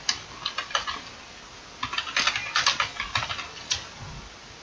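Computer keyboard being typed on in short runs of key clicks, with a pause between the runs; the clicks thin out and stop well before the end.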